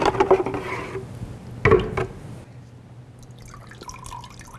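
Marinade dripping off a raw flank steak as it is lifted out of a plastic marinade container, with faint drips and small wet sounds near the end. A single sharp knock, about two seconds in, comes from the container being handled.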